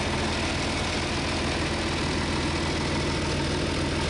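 John Deere 4320's six-cylinder diesel engine idling steadily.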